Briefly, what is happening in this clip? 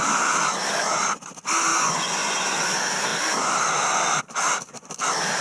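Black & Decker 20-volt 10-inch battery chainsaw cutting into a thick log, about 12 inches, its chain and electric motor whirring steadily under load.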